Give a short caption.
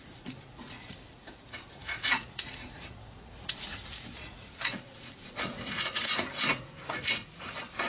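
Metal clinking, rattling and scraping as the VW Tiguan's front brake pad carrier and caliper are handled and fitted over the new brake disc.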